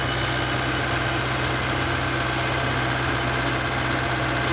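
John Deere 4066R compact tractor's three-cylinder diesel engine idling steadily.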